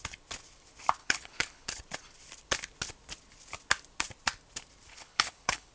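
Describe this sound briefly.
Tarot cards being shuffled by hand.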